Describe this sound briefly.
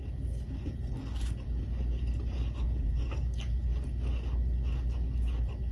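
Freezer frost being scraped and crunched: many small crackles over a steady low hum.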